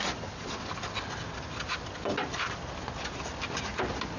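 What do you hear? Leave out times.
Scattered light clicks, taps and rustles of a gloved hand fitting a new ribbed auxiliary drive belt onto the engine's pulleys.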